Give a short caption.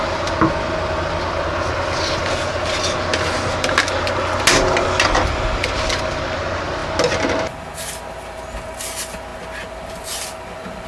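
Scattered clicks and knocks of things being handled at a kitchen counter, over a steady hum.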